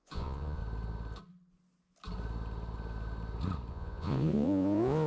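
Small FPV quadcopter's motors buzzing at idle, twice, then spinning up with a rising whine about three and a half seconds in. The whine wavers in pitch as the throttle changes for takeoff.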